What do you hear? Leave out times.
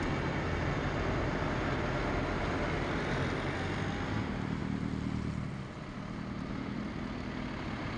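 Tractor diesel engines running steadily as the tractors drive along the road.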